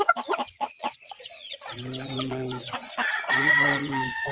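Chickens in wooden coops calling: a quick run of short, high peeps that each fall in pitch, with two longer, lower drawn-out calls about two and three and a half seconds in.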